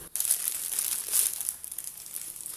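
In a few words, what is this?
paper bag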